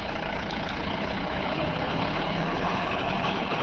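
Vehicle engine running steadily with road noise, heard from inside the cab while driving.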